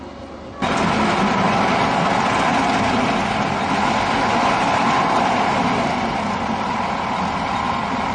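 Old Fiat railcar's engine running. The sound comes in abruptly about a second in, then holds steady, easing a little after about six seconds.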